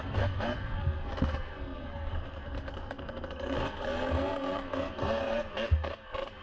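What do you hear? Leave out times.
Kawasaki KX65 two-stroke single-cylinder engine being ridden, its revs repeatedly climbing and dropping back with the gear changes and throttle, over wind noise.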